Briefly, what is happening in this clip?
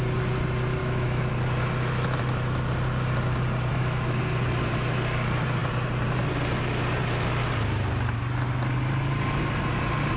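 Engine of a small vehicle running steadily while being driven along at an even pace, heard from the rider's seat as a constant low hum.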